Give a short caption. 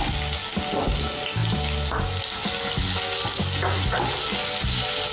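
Sliced onions hitting hot oil in a non-stick kadai and starting to sizzle at once, a steady sizzle as they fry. A spatula stirs them, scraping and clicking against the pan.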